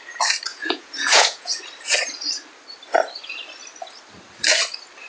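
Footsteps through tall grass and weeds, with stems brushing and crunching underfoot in irregular soft strokes about once a second.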